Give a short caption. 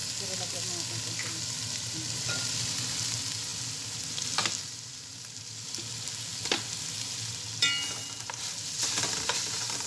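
Chicken pieces sizzling in an aluminium pot as a wooden spatula stirs them, the hiss of frying steady under frequent short knocks and scrapes of the spatula against the pot.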